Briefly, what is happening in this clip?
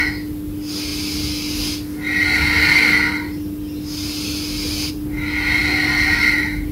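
A woman's audible breathing.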